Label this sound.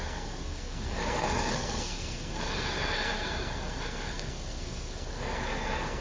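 breathing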